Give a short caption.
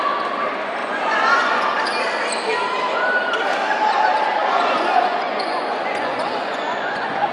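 Crowd chatter and calls echoing through a gymnasium during a basketball game.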